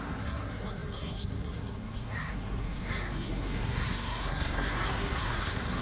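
Broiler chicks peeping in short, high cheeps. From about two seconds in, an adult hen gives four lower clucking calls, just under a second apart, over a steady low background noise.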